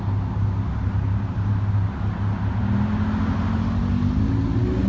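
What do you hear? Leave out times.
Twin-turbocharged Lamborghini Huracán V10 revving and accelerating in several climbing pulls, the pitch dropping back between them.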